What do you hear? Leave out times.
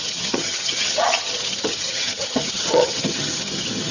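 Sliced vegetable strips frying in hot oil in a nonstick pot.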